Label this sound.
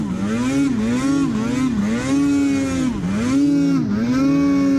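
snowmobile engine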